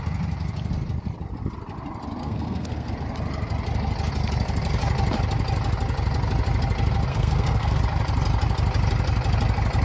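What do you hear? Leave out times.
1967 VW Kombi's stock 1500 air-cooled flat-four engine idling steadily.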